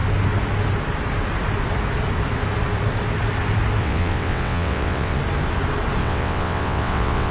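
Steady ambient noise on an elevated light-rail station platform beside a stopped train with its doors open, with a low hum in the first half that fades out about four seconds in.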